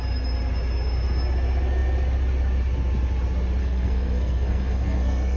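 NefAZ-5299 city bus engine idling at a stop, a steady low rumble.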